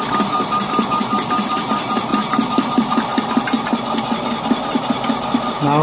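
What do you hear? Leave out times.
Milkbot mini milk vending machine running as it dispenses milk into a plastic bottle: a steady mechanical whine with a fast, even chatter from its pump.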